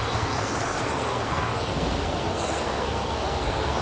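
Steady, quiet outdoor background noise with a few faint, short, high bird chirps.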